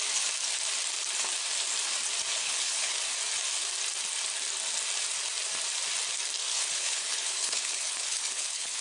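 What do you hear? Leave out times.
Chuck roast searing in an enameled cast-iron Dutch oven: a steady sizzle throughout.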